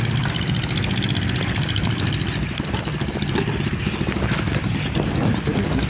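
A small engine running nearby with a rapid, even beat that grows fainter about two seconds in.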